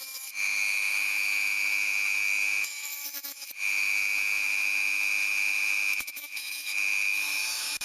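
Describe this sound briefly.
Dremel rotary tool with a small cutoff disc running with a steady high whine, cutting through the pins of a phone's SIM card reader.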